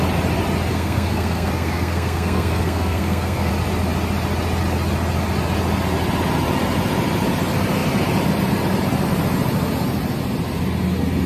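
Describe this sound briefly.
Fire engine's diesel engine running steadily, driving its 2000 GPM Waterous fire pump under test. It gives a loud, even hum.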